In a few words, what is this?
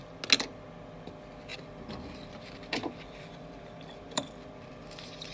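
sponge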